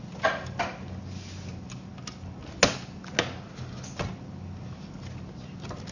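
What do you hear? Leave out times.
Dell Vostro 5590's bottom cover clicking as its snap clips are pried loose and it is lifted off by hand: a few scattered sharp clicks.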